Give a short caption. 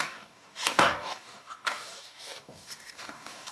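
Cardboard camera-box packaging handled: flaps folded open and inner cardboard pieces slid and lifted out, with irregular rustling, scraping and tapping.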